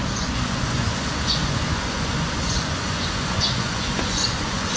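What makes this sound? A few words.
ambience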